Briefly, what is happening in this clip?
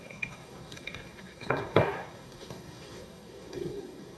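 Tarot cards being shuffled by hand on a tabletop.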